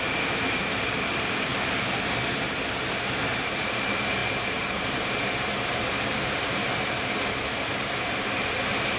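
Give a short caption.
Water at a rolling boil in an aluminium pot on a gas burner: a steady bubbling, rumbling noise with a faint high whine held throughout.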